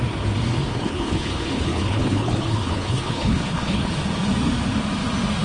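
Ab class steam locomotive standing in steam, giving a steady low hum that slowly wavers up and down in pitch.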